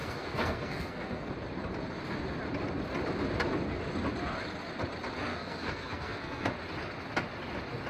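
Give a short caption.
Roller coaster train rolling along its track, with a run of quick clicks early on and a few single sharp clanks later.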